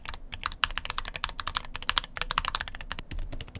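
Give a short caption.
Fast continuous typing on a Keychron Q8 mechanical keyboard with Gateron Brown tactile switches and ordinary plastic keycaps: a dense, fairly high-pitched clacking of keystrokes.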